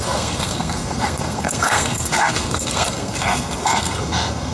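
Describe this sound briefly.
Boston terrier's paws running over grass and dry fallen leaves.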